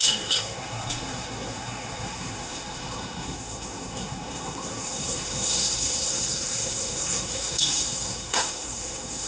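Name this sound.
frying pot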